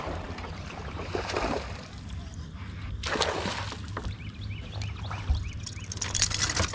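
A hooked bass splashing and thrashing at the surface in several bursts as it is reeled in and lifted from the water on a buzzbait.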